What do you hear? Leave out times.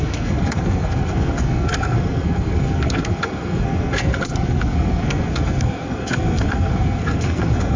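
Metal tools clinking and tapping as two adjustable wrenches work the brass flare fitting of a thermostatic expansion valve being tightened.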